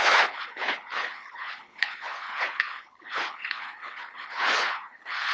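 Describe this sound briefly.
Hushed, breathy whispering in short bursts.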